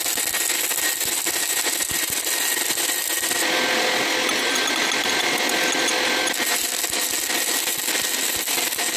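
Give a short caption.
Stick electrode arc welding on a steel hydraulic shaft: the arc gives a steady, dense crackle and sizzle, with a faint steady hum underneath.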